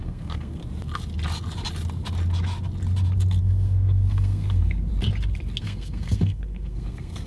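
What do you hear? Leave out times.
Close-up chewing and biting of fried fast food, wet mouth noises and small crunches.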